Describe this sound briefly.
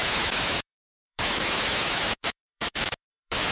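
Bursts of TV-style white-noise static that cut on and off abruptly with dead silence between.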